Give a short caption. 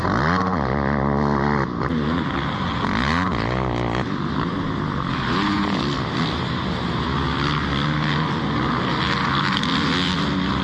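Yamaha YFZ450R race quads' single-cylinder four-stroke engines revving hard, their pitch rising and falling again and again as the riders work the throttles and shift through the gears, with more than one engine heard at once.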